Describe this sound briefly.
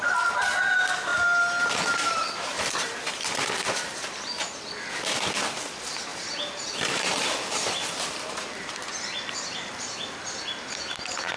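Fighting roosters' wings flapping in short, loud bursts at irregular intervals, a dozen or so times.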